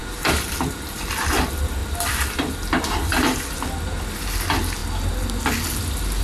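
Hands working a coarse grated-coconut and anchovy mixture in an earthenware pot: soft rubbing and squishing, with irregular short scrapes of fingers against the pot's wall.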